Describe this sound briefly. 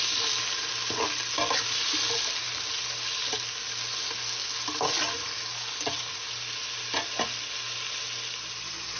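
Tomatoes, onions and garlic sizzling in oil in an aluminium pot, the sautéing stage where the tomatoes are left to soften.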